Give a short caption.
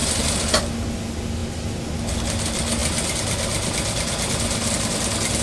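Industrial lockstitch sewing machine stitching a suit jacket sleeve into the armhole: two runs of fast, steady stitching with a short pause between.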